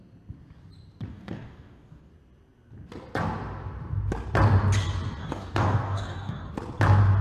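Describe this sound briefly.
Squash rally: the ball is struck by rackets and smacks off the court walls again and again, each hit a sharp crack with a short echo in the hall.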